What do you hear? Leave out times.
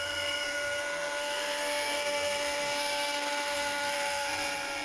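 T-Rex 600 Nitro Pro RC helicopter in flight, its OS 50 Hyper nitro engine with a Hatori performance muffler running at steady high revs together with the rotors.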